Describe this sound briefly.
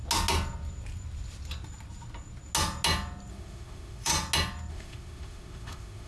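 Click-type torque wrench breaking over as bolts reach 80 foot-pounds.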